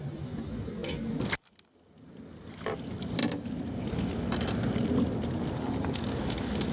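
A spinning reel being handled and cranked close by, giving many quick irregular clicks over a steady rustle. A low rumble at the start cuts off abruptly under one and a half seconds in.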